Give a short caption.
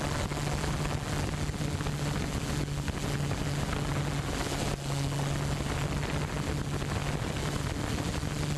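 An HMF U580 quadcopter's Gartt 3508 brushless motors and propellers hum steadily, as heard through its onboard camera.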